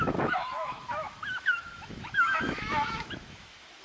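A pack of beagles baying and yelping as they run, several short cries rising and falling and overlapping one another, quieter for a moment near the end.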